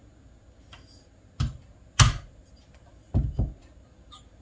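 Light taps of a hammer on a short pin punch, driving a loose pin out of a Rossi 92 lever-action receiver: a few separate sharp taps, the loudest about halfway through.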